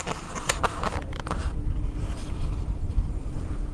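Wind rumbling on the microphone of a handheld camera. A quick run of clicks and scrapes comes in the first two seconds, the loudest part.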